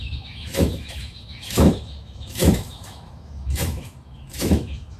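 Large kitchen knife chopping down onto a thick round wooden chopping block, five chops at about one a second.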